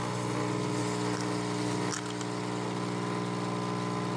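Coffee machine's pump humming steadily while it brews a cappuccino, with a short click about two seconds in.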